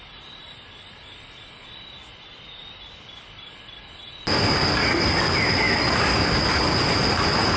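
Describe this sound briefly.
Outdoor ambience: a steady high-pitched insect drone over a rushing hiss.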